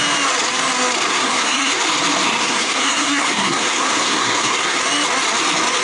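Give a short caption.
Blendtec Designer 625 blender running with its Twister jar, chopping nuts, dates, raisins and currants into a crumbly energy-bite mix. The motor runs steadily at speed, its pitch wavering up and down repeatedly as the load shifts.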